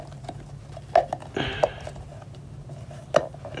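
A few sharp clicks and knocks from handling a SeaSucker bike rack's suction-cup mount, the loudest about a second in, with a brief rustle partway through.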